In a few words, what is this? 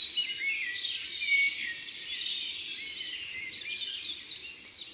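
birds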